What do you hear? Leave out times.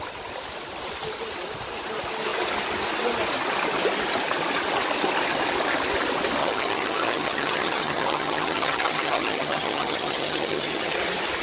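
Steady rushing of water falling and running in a mountain waterfall.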